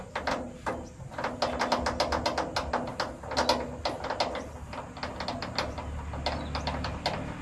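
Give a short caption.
A hand wrench working the mounting bolts of a truck's steel fuel tank.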